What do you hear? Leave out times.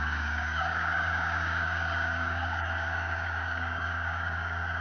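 Portable band sawmill running: its engine hums steadily while the band blade cuts along a squared log. The balance of the sound shifts abruptly a few times.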